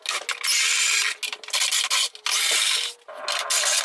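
Cordless drill-driver backing screws out of a CRT television's plastic back cover, running in several short spurts with brief pauses between.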